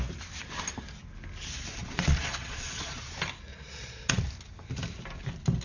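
Rustling of a fabric drawstring bag being opened and a plastic wire winder wound with antenna wire pulled out of it, with about six short knocks of the winder being handled against a wooden table.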